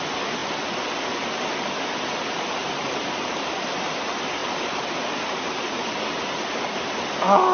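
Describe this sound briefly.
Creek water spilling over a low stone dam, a steady rushing.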